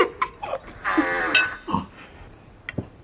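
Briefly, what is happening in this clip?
Voices laughing and giggling without clear words, with a light clink of cutlery.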